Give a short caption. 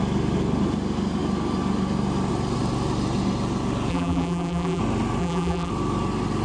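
Walk-behind brush mower's small gas engine running steadily under load as it cuts through tall, overgrown grass and weeds.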